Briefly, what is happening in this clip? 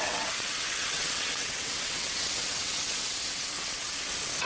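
An oil, lime juice and seasoning mixture poured into a hot skillet, sizzling sharply the instant it hits the pan.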